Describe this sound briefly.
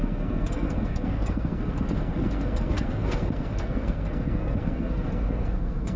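Isuzu Trooper driving on a rough dirt road, heard from inside the cabin: a steady low rumble of engine and tyres, with scattered short clicks and knocks.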